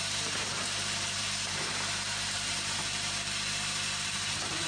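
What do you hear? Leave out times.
Vibratory bowl feeder running with a steady electrical hum, with faint clicking from the short aluminium tubes it shakes along its spiral track.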